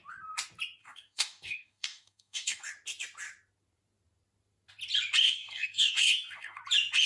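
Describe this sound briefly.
A male budgerigar chattering and warbling: a rapid, continuous run of chirps, clicks and squawky notes.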